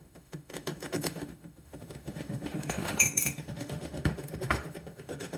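Metal hand tools clinking and clattering on a wooden workbench as they are handled and set down, with a brief metallic ring about halfway through and a sharp knock near the end.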